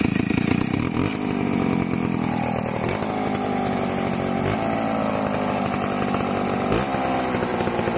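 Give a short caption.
Stihl two-stroke chainsaw.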